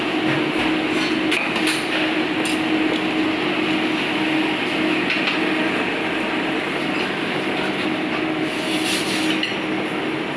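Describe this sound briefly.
Steady kitchen hum and hiss, with scattered light clinks of utensils against pans and plates.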